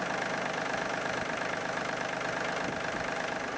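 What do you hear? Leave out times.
Yanmar US330 tractor's diesel engine idling steadily.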